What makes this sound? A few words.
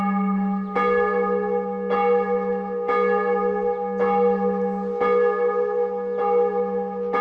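church bell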